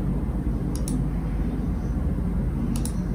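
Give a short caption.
Computer mouse clicking.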